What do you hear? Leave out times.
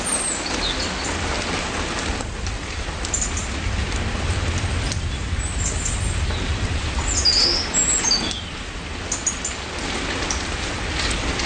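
Steady heavy rain falling.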